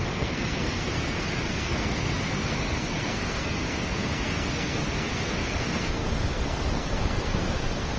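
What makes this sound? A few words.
pink noise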